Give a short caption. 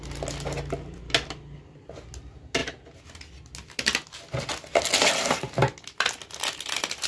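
Plastic wrapping crinkling and rustling as it is handled, with scattered clicks.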